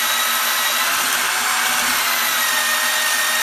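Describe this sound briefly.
Tube notcher's motor-driven hole saw spinning up and cutting into square tube, a loud steady whirring with a high whine.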